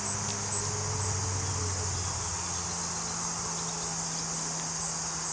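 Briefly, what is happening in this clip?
Steady high-pitched chorus of insects, crickets or similar.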